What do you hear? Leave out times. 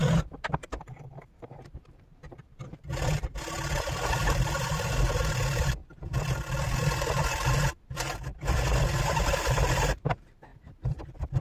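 Hacksaw cutting through cast aluminium, sawing off the sprue and riser stubs from a sand-cast aluminium gear.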